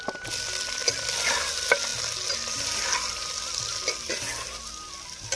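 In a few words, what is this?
frying onions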